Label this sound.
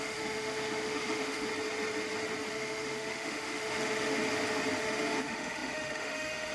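lathe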